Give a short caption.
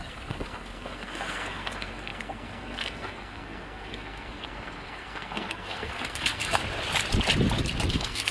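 Greyhound wading through shallow seawater, its legs splashing irregularly step after step over a steady wash of water.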